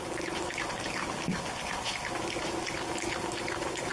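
Opossum chewing and crunching a hard taco shell: an irregular run of small, quick crunches and smacks, over a faint steady hum.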